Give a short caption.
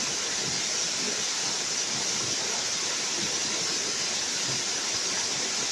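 Small waterfall cascading in thin streams over a rock face: a steady, hissing rush of falling water that never changes.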